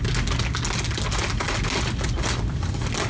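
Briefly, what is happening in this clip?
Thin plastic wrapping on a vacuum-packed foam mattress crinkling and tearing as it is handled and cut open, in irregular bursts with a few louder rips.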